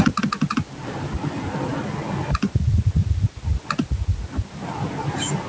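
Computer keyboard keystrokes over a near-silent line: a quick run of four or five sharp clicks just after the start, then a few faint scattered clicks.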